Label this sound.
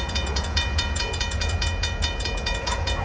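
crossing bell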